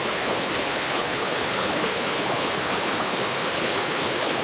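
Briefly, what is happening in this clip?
Mountain stream cascading over rocks: a steady rush of water that cuts in suddenly.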